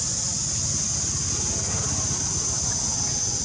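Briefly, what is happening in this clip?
Steady high-pitched buzzing of a forest insect chorus over a low rumble.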